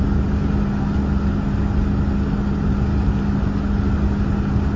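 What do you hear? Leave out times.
A car idling, heard from inside the cabin as a steady low hum that does not change.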